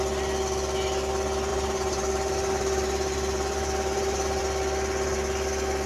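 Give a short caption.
A wooden boat's engine running steadily, one unchanging pitched hum with no change in speed.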